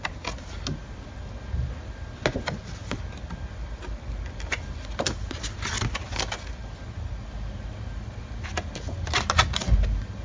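Cardstock recipe cards being handled and shuffled by hand: scattered short rustles and light taps in small clusters, over faint low room hum.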